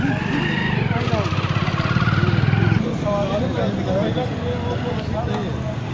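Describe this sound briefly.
A motor vehicle engine running close by with a whine that rises and falls.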